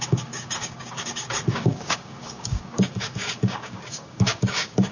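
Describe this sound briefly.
Handwriting on paper: a writing tip scratching and tapping out short, irregular strokes, faint throughout.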